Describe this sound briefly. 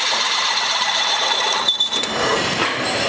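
Pillar drill boring bolt holes through a cast-iron brake drum, with steady workshop machine noise throughout.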